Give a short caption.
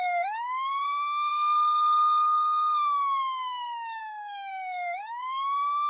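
A wailing siren. Its pitch sweeps up quickly, holds.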